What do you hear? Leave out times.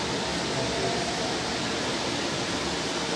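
Metro trains running through a station: a steady rush of wheel and running noise with a faint electric motor whine that glides in pitch, as one train pulls out and another comes in and runs past.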